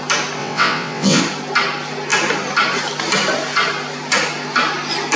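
A clock ticking steadily at about two ticks a second, with one louder knock about a second in, over a faint steady hum.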